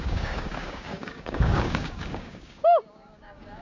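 Skis sliding down through deep powder snow with wind rushing on the microphone, a steady rushing noise with a heavy low rumble that swells in the middle. About three seconds in, a short voiced exclamation breaks in and the rushing dies down.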